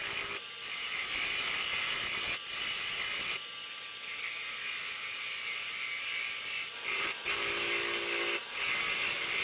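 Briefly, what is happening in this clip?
A turning tool cuts a large bowl of very hard, dried pecan spinning on a wood lathe, making a rough scraping hiss. The hiss breaks off in short gaps as the tool is lifted, over a steady whine from the lathe.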